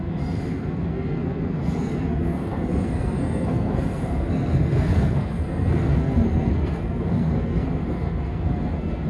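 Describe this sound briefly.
Lisbon Metro train at a platform: a few short door-warning beeps.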